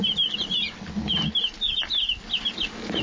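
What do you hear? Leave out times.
A brood of day-old Cornish Rock broiler chicks peeping, many rapid high chirps overlapping without pause, with a low rumble underneath.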